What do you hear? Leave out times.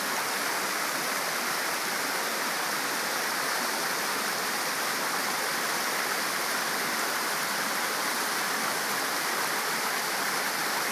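Mountain stream rushing and splashing down rock cascades into pools, a steady roar of water.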